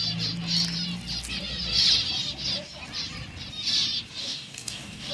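Finches chirping in short bursts of high twittering, several times over, with a steady low hum under the first half.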